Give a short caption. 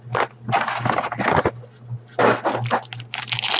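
Foil trading-card pack wrappers and the cardboard box crinkling, rustling and tearing as the box of packs is opened and a pack is ripped open.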